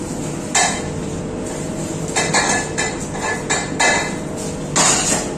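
A few sharp clinks and knocks of metal kitchenware, about one a second, with the loudest near the end, over a faint steady hum.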